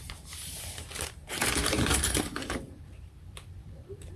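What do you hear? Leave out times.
Paper pages rustling as they are handled and squared up, in three bursts.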